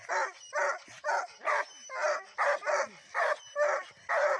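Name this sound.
dog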